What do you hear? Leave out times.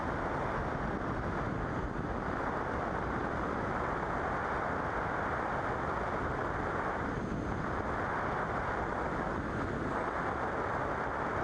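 Steady wind rush on a helmet-mounted action camera riding a 2015 Yamaha FZ-07 motorcycle at about 40 mph, with the bike's engine and road noise buried in it.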